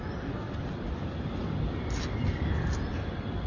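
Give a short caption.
Outdoor background: a steady low rumble of distant traffic, with a few faint, thin bird calls.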